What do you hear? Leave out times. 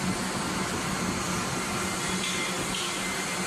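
Apple-chip processing line machinery running steadily: an even mechanical whir with a constant low hum.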